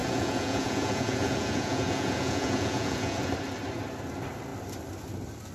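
A ground firework burning with a steady rushing hiss of sparks that slowly dies away near the end.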